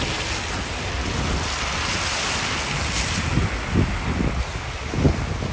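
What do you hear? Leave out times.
Wind during a snowstorm, gusting across the phone microphone.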